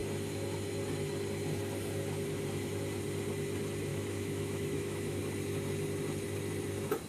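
Candy Grand'O Vita front-loading washing machine running, its drum motor humming steadily as it tumbles water during the heating stage of a 90 °C wash. The hum stops with a click near the end.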